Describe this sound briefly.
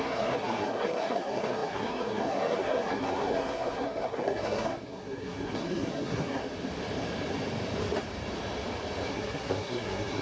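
Passenger train running along the line, heard from its rear cab: a steady rumble of wheels on rails with clickety-clack over the track.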